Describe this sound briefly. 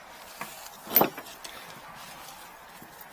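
Hand tools being picked up and handled, giving a few sharp clinks and knocks.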